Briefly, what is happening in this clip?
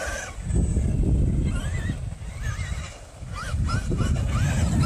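Brushless electric motor of a Traxxas Rustler VXL RC truck whining under throttle over a constant low rumble.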